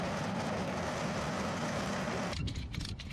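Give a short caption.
Yanmar mini excavator's diesel engine running under load while working a big tree.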